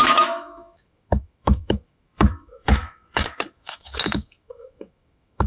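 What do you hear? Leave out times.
Hatchet splitting small sticks of kindling: a series of separate sharp cracks and knocks as the blade strikes and splits the wood, a couple of them with a brief ringing clatter.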